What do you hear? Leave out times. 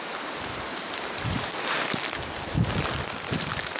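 Steady rain falling, with many small drops pattering on rain gear and brush.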